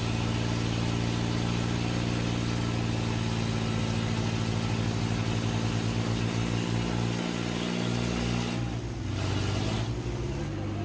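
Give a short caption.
Diesel tractor engines running hard under load while pulling against each other in a tractor tug-of-war.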